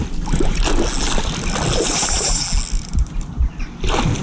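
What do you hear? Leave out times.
Wind buffeting the microphone, with water splashing and sloshing as a hooked pike thrashes at the surface close to the bank.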